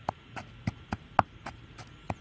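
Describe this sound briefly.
A hand-held stone pounding red chillies in a coconut-shell bowl set on the ground.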